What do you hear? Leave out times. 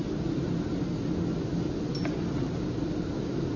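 A few faint, sharp clinks of a metal spatula against a porcelain crucible as copper sulfate crystals are spooned in, over a steady low room hum.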